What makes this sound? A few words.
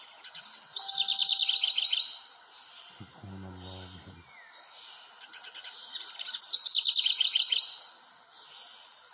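bird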